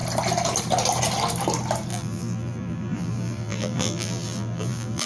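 Water being poured into a container, trickling and dripping for about two seconds, then a few faint drips and ticks. Near the end comes one loud clatter.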